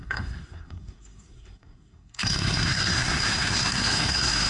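An impact wrench hammering steadily, starting about halfway in, as it tightens the pulley nut on a rebuilt John Deere mower deck spindle at its second-highest torque setting. The nut turns a little and then stops turning under the blows. Before it, light clicks as the socket is fitted onto the nut.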